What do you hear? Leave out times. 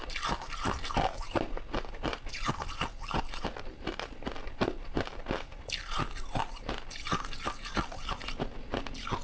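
A person crunching and chewing mouthfuls of crushed frost ice: a dense run of quick, brittle crunches with a few louder bites.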